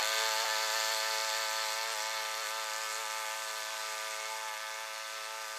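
Kohler Command Pro gasoline engine of a remote-controlled tracked slope mower running steadily at high speed as the mower climbs a steep grass slope, with an even pitch throughout.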